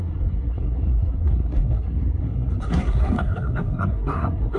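Steady low rumble of a car's engine and tyres heard inside the cabin while driving. About three seconds in, a few short mumbled vocal sounds.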